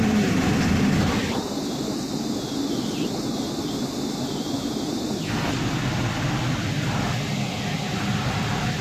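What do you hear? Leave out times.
Hyundai Porter II's diesel engine heard from inside the cab.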